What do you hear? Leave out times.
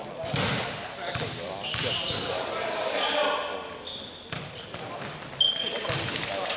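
A basketball bouncing and thudding on a hardwood gym floor again and again, mixed with players' voices and calls echoing in a large hall, and short high squeaks.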